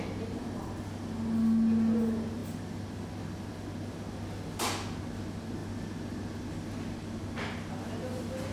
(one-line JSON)
{"title": "sirény Praha, Česká republika - Sirény ve Veletržním paláci", "date": "2014-11-13 12:01:00", "description": "Regularly 1st wednesday every Month you can hear the sirens air raid test at noon thi stime recorded on the top floor of the Trade Fair Palace National Gallery in Prague", "latitude": "50.10", "longitude": "14.43", "altitude": "213", "timezone": "Europe/Prague"}